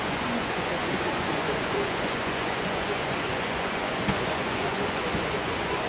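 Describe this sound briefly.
Steady rain hiss.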